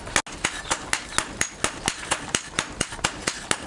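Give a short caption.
Hand-forging: a hammer strikes a red-hot steel billhook blade on a steel post anvil in a steady run of sharp metallic blows.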